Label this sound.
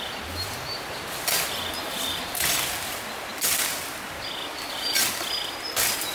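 footsteps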